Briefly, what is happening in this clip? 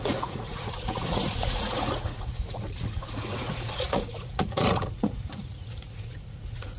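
A small boat being paddled: the paddle sloshing and dripping water.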